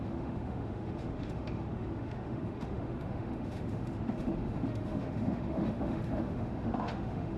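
Chopsticks and a spoon stirring and skimming simmering chè in a stainless steel pot, with a few light clinks against the pot, the clearest about seven seconds in and near the end, over a steady low hum.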